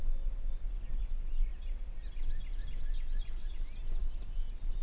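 Several songbirds singing faintly, quick high chirps and glides overlapping from about one and a half seconds in, over a low steady rumble.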